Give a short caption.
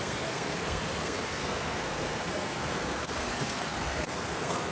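Steady rushing of a mountain stream.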